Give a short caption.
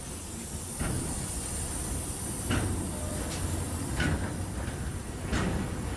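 Container freight train rolling past close by.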